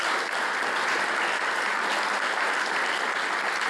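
An audience applauding steadily: many people clapping at once.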